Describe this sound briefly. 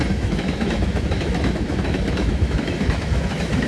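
Railroad tank cars of a freight train rolling past at close range: a steady rumble of steel wheels on rail, with occasional sharp clicks.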